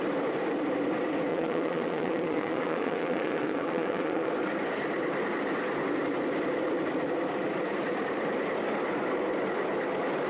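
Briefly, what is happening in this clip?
Ride-on miniature park railway train running steadily along its track: continuous running noise of the locomotive and wheels on the rails, with a higher whine that comes and goes.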